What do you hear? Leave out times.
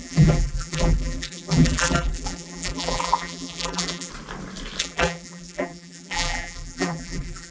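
A string of knocks and footfalls on a wooden plank floor, with a stainless kettle handled around them.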